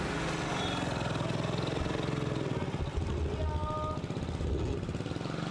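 Engine of a small pickup truck running close by at low speed, a steady low engine note that grows a little stronger about halfway through.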